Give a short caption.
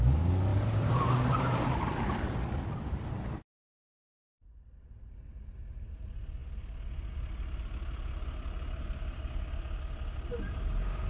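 Vehicle engine sounds in edited segments.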